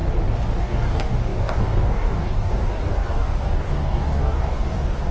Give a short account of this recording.
This recording happened next to the monument to the homosexuals persecuted by the Nazi.